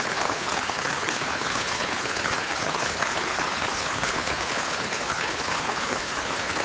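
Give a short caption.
Heavy rain falling, with separate drops heard hitting surfaces.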